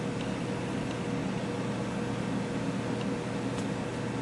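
Steady background hum and hiss with a thin steady tone above it, and a few faint clicks.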